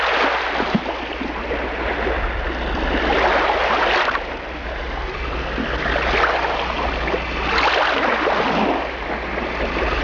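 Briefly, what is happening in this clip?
Sea waves washing in and drawing back.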